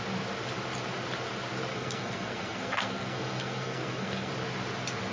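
A few light clicks and taps of people eating at a table, the clearest about three seconds in, over a steady mechanical hum.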